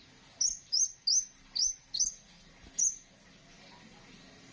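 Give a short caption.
Crimson sunbird calling: sharp, high chirps, singly and in quick runs of two to four, repeated all through with short gaps.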